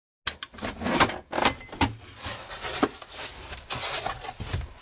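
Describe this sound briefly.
Plastic interior trim and cargo-area panels being pulled back and flexed by hand: irregular knocks, clicks, scraping and rubbing of plastic against sheet metal.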